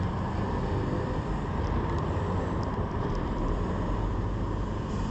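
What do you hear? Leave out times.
Steady rush of wind on the microphone of a moving bicycle, mixed with city traffic: cars and a bus running in the lanes alongside.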